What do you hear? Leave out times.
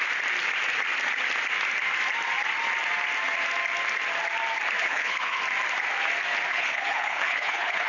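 Audience applauding steadily for the performers' bows, with voices calling out over the clapping at times.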